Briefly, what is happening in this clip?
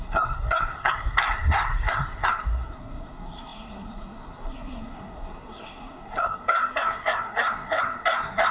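Hen turkey yelping on a hunter's mouth call.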